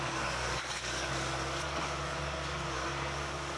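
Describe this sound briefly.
Diesel engine of a tracked crawler loader running steadily under load as it pushes over and clears trees.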